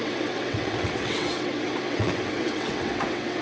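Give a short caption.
Steady electrical hum and hiss, broken by scattered sharp clicks.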